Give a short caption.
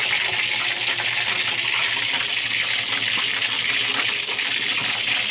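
Chicken pieces deep-frying in a wok of hot oil: a steady sizzle with many small crackles and pops.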